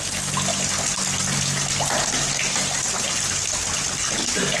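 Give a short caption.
Heavy rain falling steadily on a waterlogged yard, a dense even hiss with scattered sharper drop hits.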